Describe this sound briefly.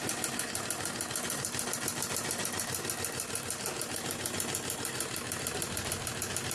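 Domestic sewing machine stitching a seam at a steady, rapid rate.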